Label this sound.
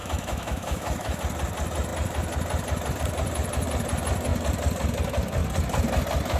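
diesel engine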